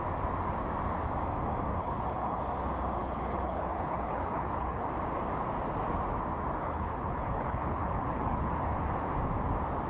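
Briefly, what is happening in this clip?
Steady rush of wind and road noise from a bicycle rolling along a city street, mixed with the noise of car traffic.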